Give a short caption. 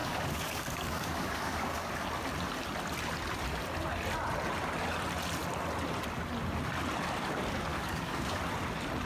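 Water lapping and splashing around a kayak as it is paddled: a steady wash with scattered small splashes.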